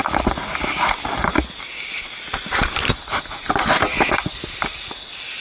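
Footsteps climbing a dry grass and dirt trail, in irregular clusters of steps with grass rustling; the loudest cluster comes about three seconds in.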